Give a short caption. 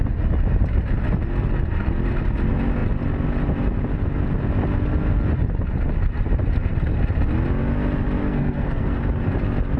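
Arctic Cat Wildcat side-by-side's engine running under way.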